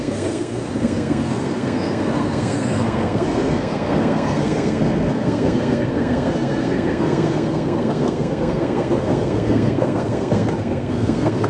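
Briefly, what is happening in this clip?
Double-stack container cars of a freight train rolling past: a loud, steady rolling noise of steel wheels on rail, with thin high-pitched wheel squeals coming and going.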